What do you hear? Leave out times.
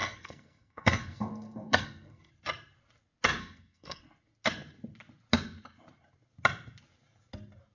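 Metal shovel digging into stony soil.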